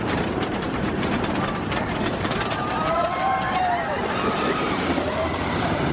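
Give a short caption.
Wooden roller coaster train running along its wooden track with a steady loud rumble and clatter.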